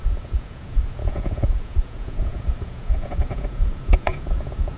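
Low, irregular thumps and rumble on the microphone, with one sharp click about four seconds in.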